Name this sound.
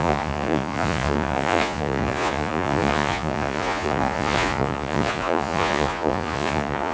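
wading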